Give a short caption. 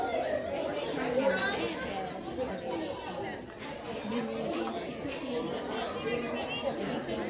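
Several people's voices overlapping throughout, talking and calling out at once, with no single speaker standing out.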